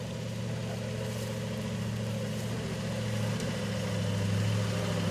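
Modified off-road Jeep's engine running at low revs as it crawls slowly over rough dirt, a steady low note that grows louder as it approaches.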